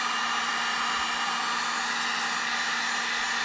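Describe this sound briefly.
Electric heat gun running on its high heat setting, a steady blowing rush with a constant motor hum, as it shrinks heat-shrink tubing down over a wire connection.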